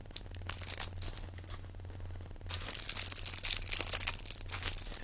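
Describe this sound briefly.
Plastic and anti-static component bags crinkling and rustling as they are handled and set down, in two stretches with a pause between.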